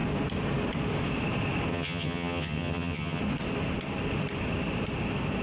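Plastic label gun's band-selector knob clicking as it is turned, a faint tick about every half second as the print band steps from letter to letter.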